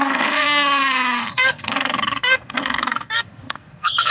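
Penguin calls: one long call of about a second and a half, then a run of short calls, with another call near the end.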